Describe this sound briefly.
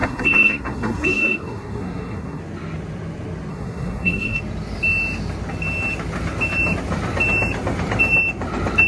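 Takeuchi tracked excavator's diesel engine running.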